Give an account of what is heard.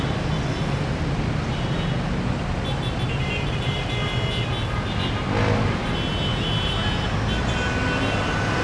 Soundscapes > Urban
250806 201202 PH Heavy traffic in Manila
Heavy traffic in Manila. I made this recording from a footbridge, over EDSA (in Manila, Philippines). One can hear lots of vehicles passing by in the humid street, like cars, motorcycles, trucks and jeepneys, as well as horns, and voices of the men calling passengers to ride in their jeepneys. Recorded in August 2025 with a Zoom H5studio (built-in XY microphones). Fade in/out applied in Audacity.
motorcycles, truck, road, horn, motorcycle, Philippines, car, honking, soundscape, ambience, trucks, humid